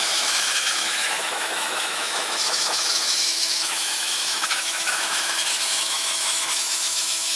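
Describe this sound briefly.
High-pressure water spray hissing as it blasts the metal frame, wheel and engine housing of a generator. A steady low hum runs underneath.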